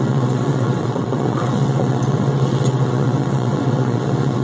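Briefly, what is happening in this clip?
Steady low hum over an even background noise, with a few faint clicks.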